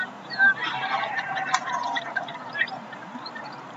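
Indistinct distant voices of rugby players calling on the field around a scrum, with one louder short call just over half a second in.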